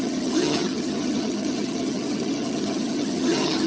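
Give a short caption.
Miniature ChuanQi V12 model engine running steadily.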